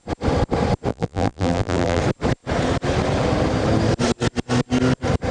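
Motorcycle engine running at road speed under heavy wind noise on the microphone. The sound cuts out in many brief gaps, several times a second in places.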